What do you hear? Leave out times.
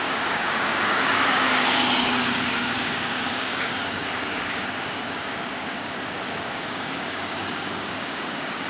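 Road traffic noise.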